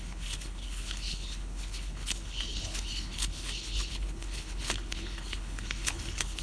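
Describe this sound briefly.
Rubber-gloved fingers kneading and squishing a small lump of translucent Cosclay polymer clay to mix in alcohol ink: faint sticky clicks and crackles of glove rubber on the clay.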